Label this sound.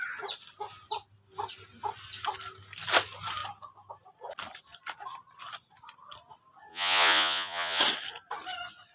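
dry leaves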